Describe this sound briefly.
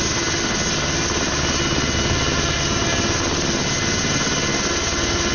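Ultrasport 496 single-seat light helicopter hovering low and close overhead.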